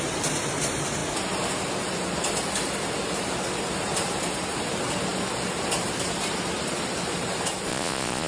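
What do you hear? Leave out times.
Matchbox factory machinery running with a steady noise and repeated sharp metallic knocks.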